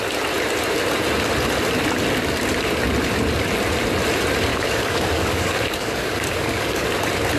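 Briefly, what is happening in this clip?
Heavy rain falling steadily, an even, continuous hiss and patter.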